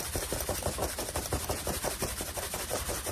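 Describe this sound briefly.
Scotch-Brite abrasive pad rubbed briskly by hand over a curly walnut and brass screwdriver handle: a faint, quick scratchy scrubbing of many short strokes.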